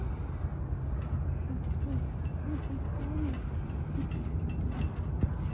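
Crickets chirping, faint: a high pulsed chirp repeating steadily about two to three times a second.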